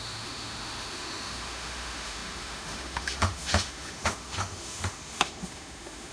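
Steady rain hiss with a faint high whine that slowly rises in pitch. About halfway through, a quick run of about seven sharp knocks and clatters as the camera phone is fumbled and bumped against the ticket gate's casing.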